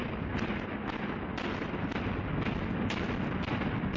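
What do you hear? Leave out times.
Demolition charges in a stadium grandstand implosion detonating in a rapid series.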